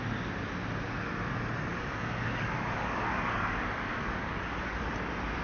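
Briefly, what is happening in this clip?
Road traffic on a wide city avenue: cars and motorcycles passing in a steady stream.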